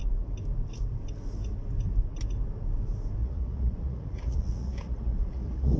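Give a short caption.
Steady low rumble of a car driving, engine and tyre noise heard from inside the cabin.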